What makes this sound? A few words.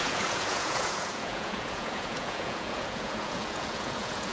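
stream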